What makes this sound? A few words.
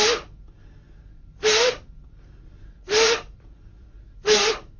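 breathing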